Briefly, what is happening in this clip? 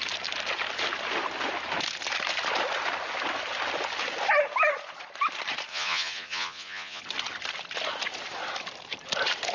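English springer spaniels splashing through shallow water and padding over wet pebbles.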